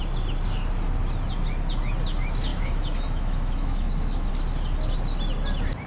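Small birds chirping over and over, many short falling whistles, over a steady low rumble. The rumble drops off suddenly near the end.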